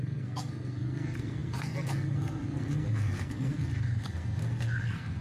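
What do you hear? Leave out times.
Steady low engine rumble, like a motor vehicle running nearby, with a few light clicks scattered through it.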